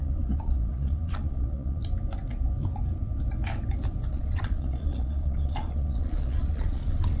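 Jindo dog chewing and smacking its lips after a snack: a scattered run of small wet mouth clicks, about one a second, with a soft rubbing of a paper wipe near the end.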